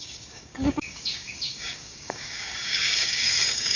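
Hands handling large leaves and a plastic bottle. There is a soft knock about half a second in, a couple of short high chirps, then a rustling hiss that builds toward the end.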